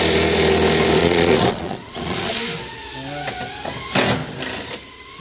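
Cordless power tool running on a 12 mm bolt for about a second and a half, then a second short burst a little after three and a half seconds in.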